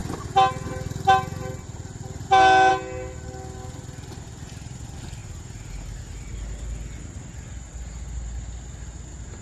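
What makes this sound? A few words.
train horn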